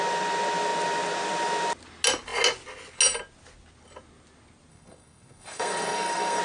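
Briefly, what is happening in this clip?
TIG welding arc from a Miller Multimatic 220 AC/DC fusing two steel bolt halves.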